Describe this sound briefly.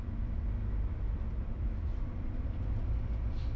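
City bus driving along a snowy road: a steady low rumble of engine and tyres, with occasional light clicks and rattles.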